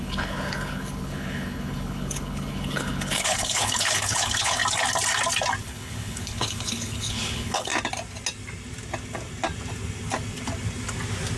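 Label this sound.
water, fire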